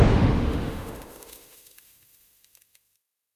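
A loud, deep boom that dies away over about two seconds.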